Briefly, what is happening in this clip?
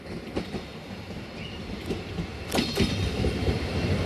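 Siemens Desiro VT642 diesel multiple unit passing.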